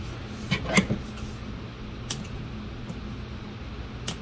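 A few light taps and clicks of hands pressing a cardstock layer into a shadowbox frame, clustered about a second in and again near the end, over a steady low hum.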